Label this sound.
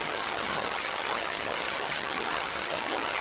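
lapping waves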